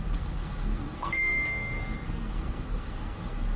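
A single bright ding about one and a half seconds in, one clear tone ringing for about a second before fading, over a low steady background hum.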